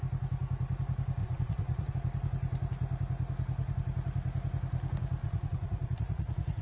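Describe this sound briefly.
Side-by-side UTV engine running low and steady with a rapid, even pulse as the machine crawls on oversized tires.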